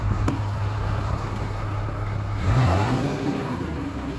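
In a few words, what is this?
truck engine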